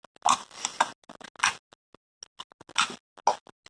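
Wet mouth smacks and tongue clicks of someone chewing a soft salty-licorice candy: about six sharp smacks at uneven intervals, with a longer pause in the middle.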